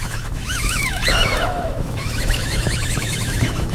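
Wind rumbling on the microphone over open water, with a brief wavering high-pitched sound about a second in.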